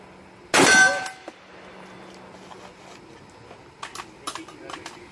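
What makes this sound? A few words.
rifle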